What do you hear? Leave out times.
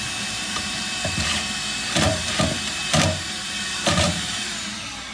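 A power tool's electric motor running steadily.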